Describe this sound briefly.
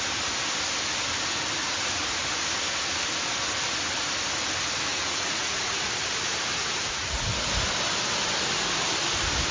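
Water pouring over an overflowing concrete dam spillway and cascading down rock steps into the pool: a steady, even rush of falling water.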